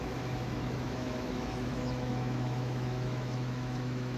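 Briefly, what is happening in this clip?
A steady low mechanical hum, even and unbroken, with short high bird chirps scattered over it.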